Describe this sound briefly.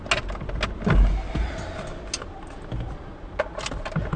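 Hand work on car dashboard parts: scattered plastic clicks, knocks and scrapes as the glovebox housing is handled and a multimedia unit, freed with radio removal keys, is slid out of its holder.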